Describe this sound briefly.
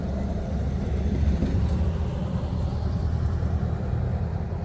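Diesel locomotive horn sounding for a grade crossing.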